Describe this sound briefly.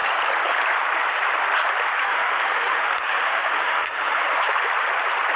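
Mountain stream running steadily over rocks, an even rush of water.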